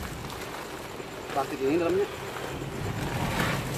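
Plastic rice sacks rustling and shifting as they are packed into the back of a car, over a steady low hum. A voice speaks briefly in the background around the middle.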